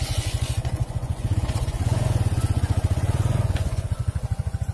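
Small motorcycle engine running as the bike rides off, its exhaust pulsing rapidly and evenly. It grows louder about two seconds in and eases slightly near the end.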